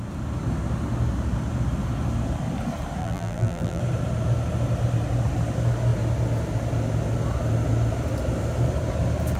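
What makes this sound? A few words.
machine rumble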